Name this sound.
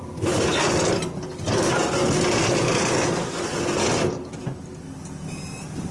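plow hydraulics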